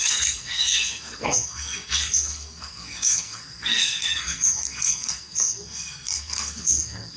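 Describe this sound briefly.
Many short, high-pitched animal chirps and squeaks repeating throughout, over a continuous high-pitched whine.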